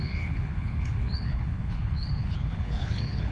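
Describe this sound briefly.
Outdoor park ambience at dusk.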